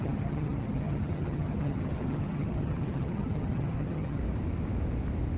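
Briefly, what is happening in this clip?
Cessna 172 single-engine light aircraft in flight: a steady engine and propeller drone under a constant rush of air over the wing-mounted camera's microphone.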